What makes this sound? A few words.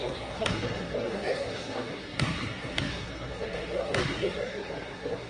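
basketball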